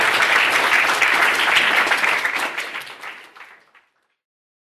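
Audience applauding, a dense patter of many hands clapping. It fades out from about two and a half seconds in and ends in silence at about four seconds.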